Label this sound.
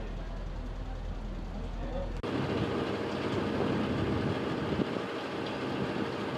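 vehicle horn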